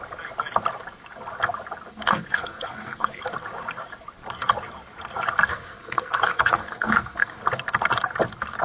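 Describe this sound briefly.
Double-bladed kayak paddle stroking and splashing as a sit-on-top kayak moves through shallow sea water, with water slapping along the hull.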